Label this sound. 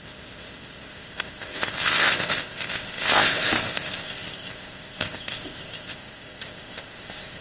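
dry leaves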